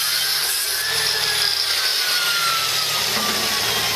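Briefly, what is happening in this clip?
Electric angle grinder grinding into steel, a loud steady whirring grind.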